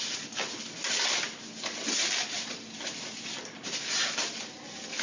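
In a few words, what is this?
plastic bag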